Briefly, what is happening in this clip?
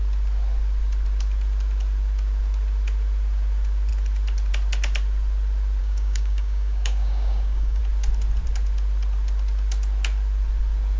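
Typing on a computer keyboard: irregular runs of key clicks with short pauses, over a steady low hum.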